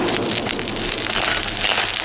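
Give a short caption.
Dense crackling hiss full of small pops.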